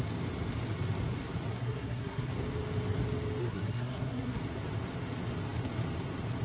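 Car driving in rain, heard from inside the cabin: a steady engine and road rumble under a hiss of rain and wet tyres, with a thin steady hum for about a second roughly two and a half seconds in.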